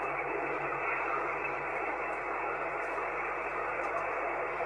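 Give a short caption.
Steady static hiss from a Yaesu FT-450 transceiver's speaker while it receives on the 11-metre CB band in upper sideband, with no station coming through.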